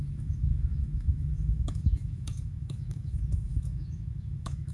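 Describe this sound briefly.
Field ambience: a steady low rumble, with faint scattered small-bird chirps and a few light clicks.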